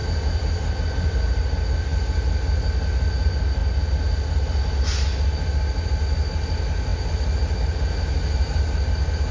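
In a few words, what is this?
freight train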